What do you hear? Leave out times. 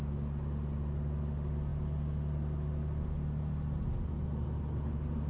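Audi A3 8P 2.0 TFSI turbocharged four-cylinder with a 2.5-inch downpipe and cat-back exhaust, heard from inside the cabin, cruising at a steady low drone.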